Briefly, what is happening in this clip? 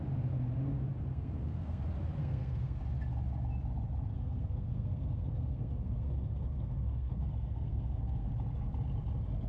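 Classic and muscle car engines running with a steady deep rumble.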